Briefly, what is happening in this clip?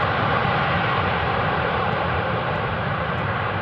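Boeing 737-800's CFM56-7B turbofan engines on landing.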